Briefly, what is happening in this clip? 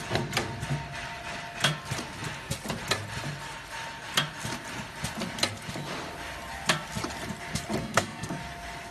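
Automatic blister packing machine running at a steady cycle.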